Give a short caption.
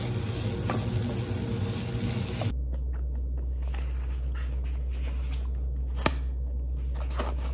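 Food sizzling in a frying pan, a dense steady crackle with occasional light utensil clicks.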